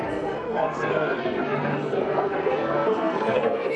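Indistinct chatter: several people talking at once, no single voice clear.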